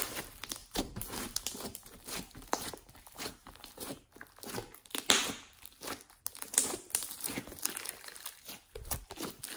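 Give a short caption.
Pink fluffy slime with foam beads being stretched, folded and squeezed by hand, giving a dense, uneven run of sticky crackles and pops.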